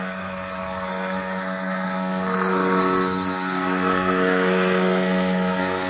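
Brushless motor and air propeller of a small RC airboat running steadily, a buzzing drone at a nearly constant pitch.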